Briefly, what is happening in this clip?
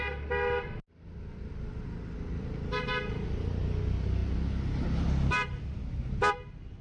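Hella twin-tone horns on a Honda Activa scooter sounding in a string of short honks and a few longer blasts, over the low rumble of the scooter and street traffic.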